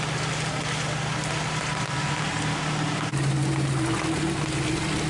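Jeep Wrangler TJ engine running steadily, then the throttle comes up about three seconds in and the engine note gets louder. Scattered sharp ticks and taps, like rain or mud striking the vehicle, run through it.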